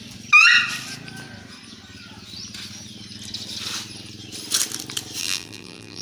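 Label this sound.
elephant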